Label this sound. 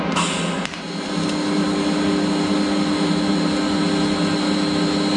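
welding arc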